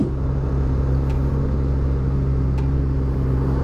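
Kawasaki ZX25R's inline-four engine running at steady revs while being ridden, through its Akrapovič exhaust, with road noise underneath.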